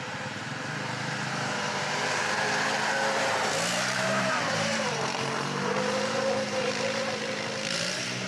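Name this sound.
quad engine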